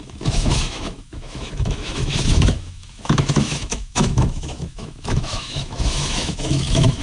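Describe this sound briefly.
Clear plastic bag crinkling and rustling, with foam packing inserts scraping, as a rack server is handled in its box.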